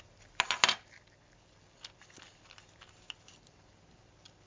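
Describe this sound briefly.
Scattered sharp clicks and taps of small metal screws, parts and tweezers being handled.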